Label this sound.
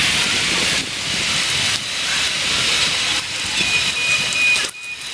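street ambience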